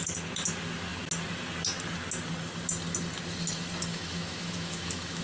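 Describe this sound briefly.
Panko-coated shrimp deep-frying in hot oil in a wok: a steady sizzle with scattered crackles and pops.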